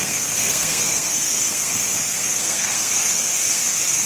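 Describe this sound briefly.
Steady hiss of water jets spraying in an automatic car wash tunnel.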